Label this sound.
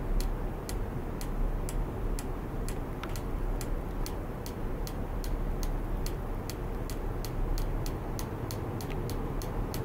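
ultrasonic probe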